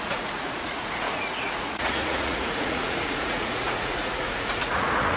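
Steady rain falling, with a few sharp drops tapping now and then. The sound of the rain changes slightly about two seconds in and again near the end.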